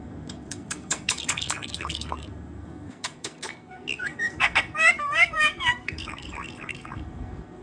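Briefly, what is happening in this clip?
Indian ringneck parakeet chattering and squawking in repeated bursts, with sharp clicks among the calls and short pauses between groups.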